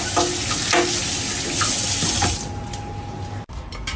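Kitchen tap running into the sink as green vegetables are rinsed under it, with a few knocks against the sink, one louder than the rest about a second in. The water stops about two and a half seconds in.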